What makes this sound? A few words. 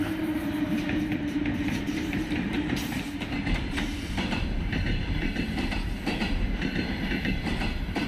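freight train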